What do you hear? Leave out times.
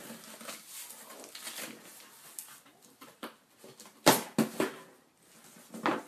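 Packing tape on a cardboard shipping box being scraped and torn open with a pen. The cardboard rustles, with several sharp knocks and clicks from the box being handled.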